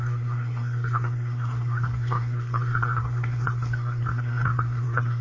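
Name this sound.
aquarium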